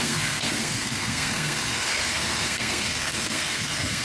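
Napa cabbage and carrot sizzling in an aluminium wok as they are stir-fried with a metal spatula, with a few sharp clinks of the spatula against the pan. The vegetables are just starting to wilt.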